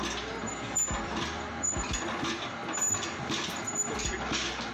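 Soap punch (stamping) machine running, with a regular mechanical knock about once a second as the die presses bars, over a steady machinery hum.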